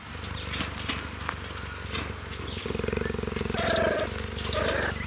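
Cheetah purring, a low continuous pulsing, while meerkats groom him through the fence: a sign of contentment. Short higher-pitched animal calls break in twice, about three and a half and four and a half seconds in.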